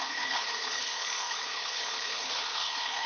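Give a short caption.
Reciprocating saw running steadily, its blade cutting through the steel of a leaf-spring shackle to get past shackle bolts that won't come out.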